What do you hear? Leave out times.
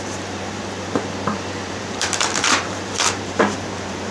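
A tarot deck being shuffled by hand.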